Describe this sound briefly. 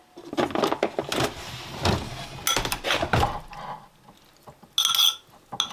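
Dishes and utensils being handled: repeated knocks, clinks and scrapes.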